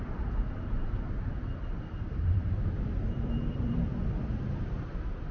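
City street traffic: a steady low rumble of car engines and tyres, with one vehicle a little louder past the middle.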